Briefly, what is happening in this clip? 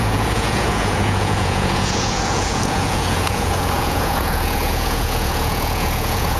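Piper PA28-161 Warrior II's four-cylinder Lycoming engine and propeller running steadily, heard from inside the cabin on landing approach.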